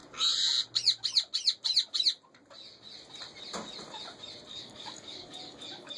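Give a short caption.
Pair of Indian ringneck parakeets in a wire cage.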